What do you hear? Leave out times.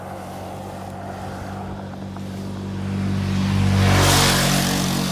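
A motor vehicle's engine passing close by on the road.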